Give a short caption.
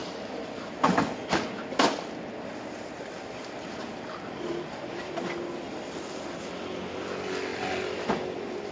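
Scattered knocks and clatters over a steady background noise as rubbish bags are pulled from a wire roll-cage trolley and dropped onto and beside large plastic wheelie bins.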